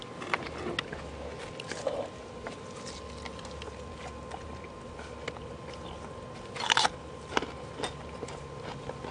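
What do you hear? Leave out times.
A person eating chicken soup from a wooden spoon: quiet chewing and sipping.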